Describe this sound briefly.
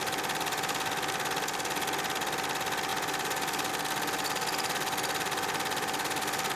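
A home-movie film projector running: a steady mechanical whir with one constant tone through it.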